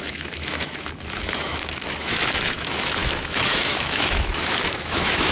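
Irregular rustling and crinkling handling noise, louder from about two seconds in, as a caught carp is handled and tied onto a stringer.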